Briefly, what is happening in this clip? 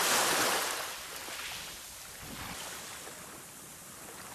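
Small waves breaking and washing up a sandy shore.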